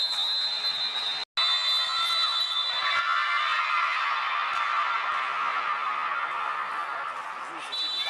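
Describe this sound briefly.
High-pitched women's voices shouting and cheering together in a large, echoing sports hall, with a few sharp knocks of a volleyball being struck.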